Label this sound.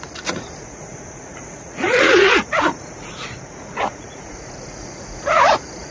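zipper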